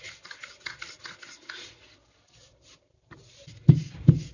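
Rolling pin rubbing back and forth over dough on a rolling board in soft repeated strokes, then two quick knocks on the board near the end.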